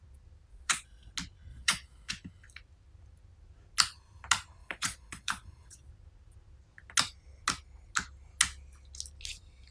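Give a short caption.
Clear purple slime being poked, pressed and stretched by hand, giving sharp wet clicks and pops.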